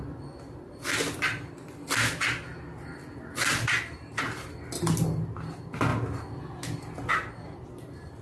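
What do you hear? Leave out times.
Kitchen knife cutting peeled raw green banana (plantain) into pieces on a plastic cutting board.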